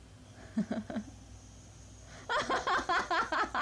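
Laughter: a short chuckle about a second in, then a quick run of loud, rapid laughs from about two and a half seconds in.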